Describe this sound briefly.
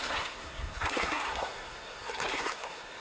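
Feet wading through shallow river water.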